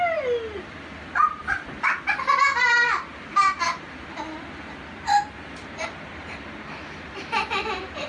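A young child squealing and laughing: one long falling squeal at the start, then a run of short laughing cries between about one and three and a half seconds in, and a couple more later.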